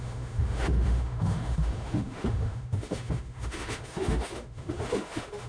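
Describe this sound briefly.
Packaging being handled: scattered knocks of foam packing pieces and the cardboard box.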